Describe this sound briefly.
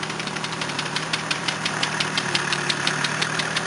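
An engine running steadily with a rapid, regular knock and a low hum whose pitch wavers slightly now and then.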